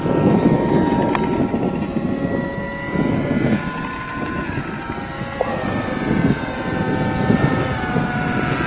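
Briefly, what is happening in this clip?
Multiplex EasyStar 2 RC foam plane's electric motor and pusher propeller whining steadily in flight overhead, with a rough low noise underneath.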